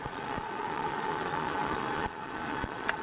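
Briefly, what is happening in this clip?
Propane torch firing steadily into a homemade bucket-and-brick can furnace, a continuous roar with a faint steady whistling note, heating a crucible of crushed aluminium cans.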